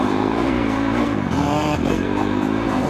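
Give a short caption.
Dirt bike engine running under way on a trail, its pitch rising and falling several times as the throttle is opened and closed.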